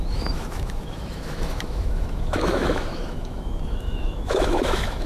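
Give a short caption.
Water splashing at the surface beside a kayak hull.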